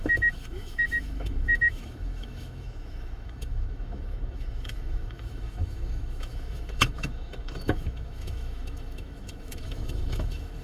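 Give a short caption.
A car driving, heard from inside.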